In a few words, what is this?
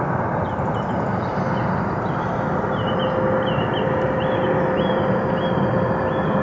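bird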